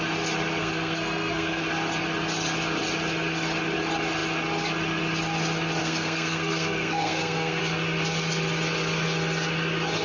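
Shop-built table saw's electric motor running with a steady hum while hardwood boards are fed through it. The cutting comes as repeated surges of hiss over the hum.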